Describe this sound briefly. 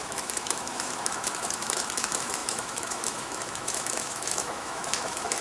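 Footsteps crunching and rustling through dry leaves and twigs.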